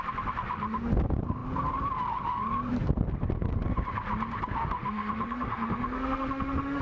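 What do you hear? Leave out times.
BMW E30's M20B27 straight-six engine revving up and down again and again as the car drifts.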